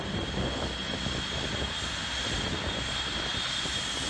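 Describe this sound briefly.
Distant drone of a four-engine propeller bomber.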